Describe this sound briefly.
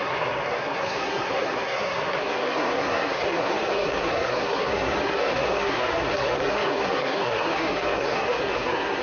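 Truck-mounted hydraulic loader crane at work lifting a load.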